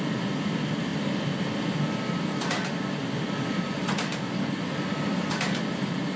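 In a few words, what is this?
power hammer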